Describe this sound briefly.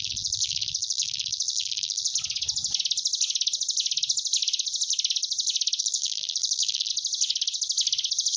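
Ciblek gunung (a prinia) ngebren.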